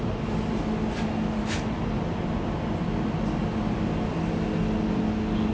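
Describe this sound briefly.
Steady mechanical hum with a low drone, broken by a few sharp clicks.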